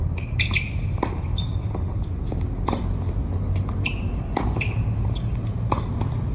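Tennis ball being hit back and forth in a rally: five sharp racket pocks, evenly spaced about every second and a half. Birds chirp faintly in between.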